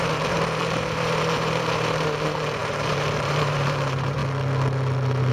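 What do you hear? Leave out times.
Suzuki GS500E parallel-twin engine running through an aftermarket exhaust as the bike slows after a full-throttle run.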